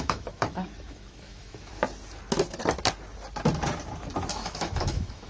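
Irregular light knocks and clicks of footsteps on a wooden deck, with handling knocks from the camera and paddle being carried.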